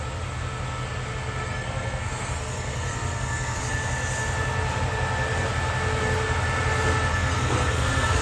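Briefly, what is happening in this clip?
Express train 84, hauled by a QSY diesel-electric locomotive, pulling out of the station.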